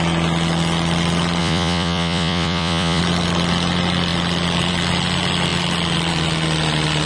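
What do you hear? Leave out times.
Tractor diesel engines running steadily under load in a tug-of-war pull. Their pitch sags and recovers slightly a few times.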